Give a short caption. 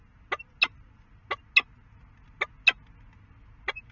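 Peregrine falcon pecking in the nest box's gravel.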